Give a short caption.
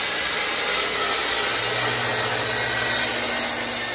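Light scattered knocks and clicks of a square and guide rail being handled on a wooden panel.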